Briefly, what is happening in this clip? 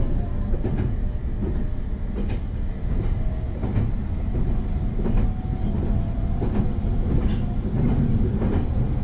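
Meitetsu 3100 series electric train running, heard from inside the car.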